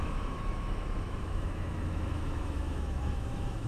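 Moto Guzzi V85 TT's air-cooled transverse V-twin running on the road under a steady rush of wind noise, its note sinking slowly as the bike slows, with a change in the low drone about three seconds in.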